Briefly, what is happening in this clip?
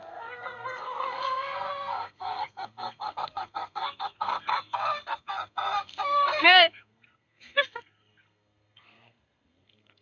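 Chickens clucking and calling, with fast runs of clucks and drawn-out squawks.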